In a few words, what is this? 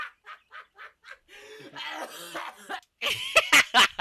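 laughter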